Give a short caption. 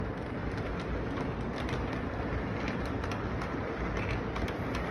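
Model train rolling along its track, the wheels clicking irregularly over the rail joints above a steady low rumble.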